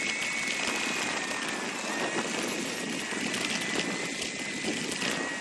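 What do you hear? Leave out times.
Riding noise from a moving bicycle: a steady high whine that sags in pitch a couple of times.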